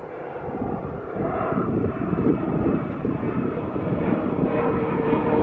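Small airplane flying low overhead, its engine drone growing louder as it approaches, with steady engine tones coming through more clearly in the last couple of seconds.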